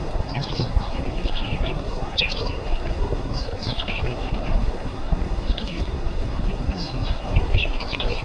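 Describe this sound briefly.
Small songbirds calling throughout: many short, high chirps, often in quick clusters, over a steady low background rush.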